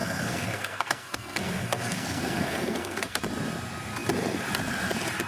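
Skateboard wheels rolling on a wooden halfpipe: a steady rumble broken by several sharp clacks as the boards hit the ramp.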